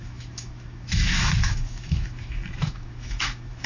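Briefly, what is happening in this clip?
Small cardboard box being opened by hand.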